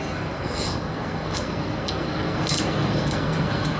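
Soft bread roll being torn open by hand, faint, with a few light crackles as it pulls apart.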